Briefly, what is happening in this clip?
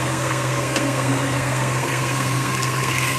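Samosas deep-frying in hot ghee on a low flame: a steady, gentle sizzle of bubbling fat over a steady low hum.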